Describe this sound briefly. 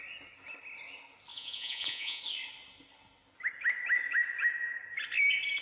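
Birds chirping: bursts of quick, repeated chirps that fall in pitch, with quieter gaps between.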